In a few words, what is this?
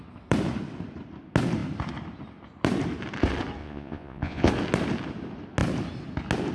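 fireworks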